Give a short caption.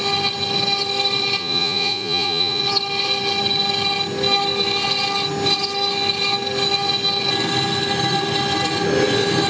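CNC-6090 router milling sandstone: the spindle runs steadily while its cutter grinds into the stone under a coolant spray, giving a steady whine of several high tones over a rough grinding noise.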